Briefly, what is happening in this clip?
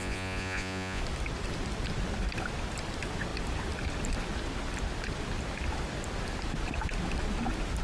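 Underwater sound picked up by a camera submerged in shallow seawater: a steady low rumble of moving water with scattered sharp clicks and crackles.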